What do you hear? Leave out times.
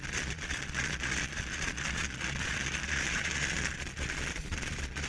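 Rigid inflatable boat under way on the fjord: its engine runs steadily while water rushes along the hull and wind buffets the microphone.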